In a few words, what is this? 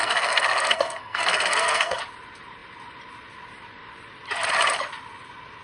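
sewing machine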